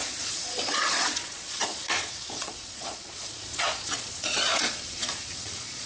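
Spatula scraping and stirring scrambled egg and chopped vegetables around a steel frying pan, several irregular scrapes over a light sizzle of frying.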